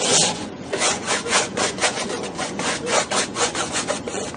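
Paintbrush bristles scrubbing back and forth over a stretched canvas in quick repeated strokes, several a second, brushing a thin film of oil medium onto the painting's surface.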